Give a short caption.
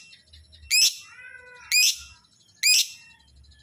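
Lovebird calling.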